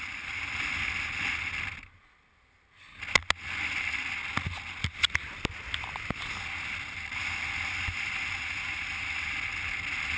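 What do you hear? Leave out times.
Wind rushing over the microphone of a camera held out of a moving car's window, with road noise from the car underneath.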